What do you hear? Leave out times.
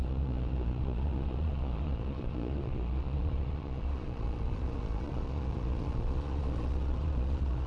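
Yamaha MT-07 parallel-twin engine running at road speed, heard through heavy wind noise on the rider's chest-mounted camera.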